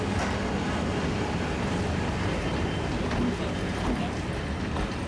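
Class 205 'Thumper' diesel-electric multiple unit rolling slowly past, its diesel engine droning steadily, with occasional wheel clicks over the rail joints.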